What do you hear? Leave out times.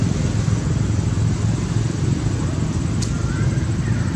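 Steady low rumble of motor traffic.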